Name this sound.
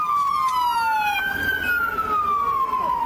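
police siren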